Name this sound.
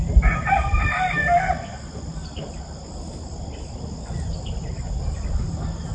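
rooster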